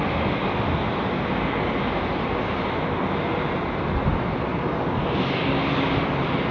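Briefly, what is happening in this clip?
An Airbus A350's two turbofan engines at takeoff thrust as the jet rolls down the runway and lifts off: a steady, continuous jet roar.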